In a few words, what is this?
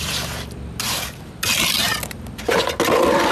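scraping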